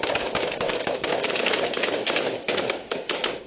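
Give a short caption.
Rifle fire from several security guards.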